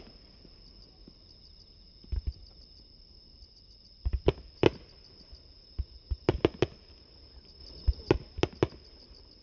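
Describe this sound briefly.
Fireworks shells bursting some 750–800 m away: a long, irregular string of sharp bangs, some in quick clusters.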